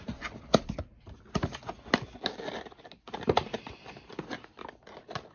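Hands opening a cardboard retail box: irregular clicks, scrapes and rustles of the box flap and packaging being pried and pulled.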